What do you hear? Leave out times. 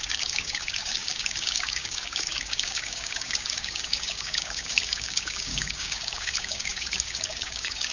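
Forest stream babbling and trickling steadily, a constant watery hiss full of small splashes and gurgles.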